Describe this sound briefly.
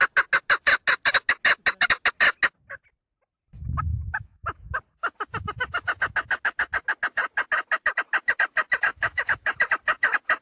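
Female chukar partridge calling.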